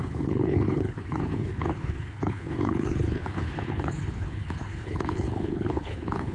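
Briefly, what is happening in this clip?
Domestic cat purring faintly.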